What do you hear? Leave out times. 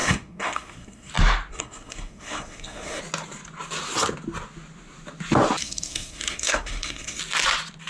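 Brown packing tape being torn and blue foam padding tubes pulled off a bike frame by hand: irregular ripping and crinkling throughout.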